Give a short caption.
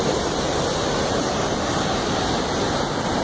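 Turbulent orange acid mine drainage from the Gold King Mine spill rushing down the creek channel, a steady heavy roar of water mixed with wind on a phone microphone.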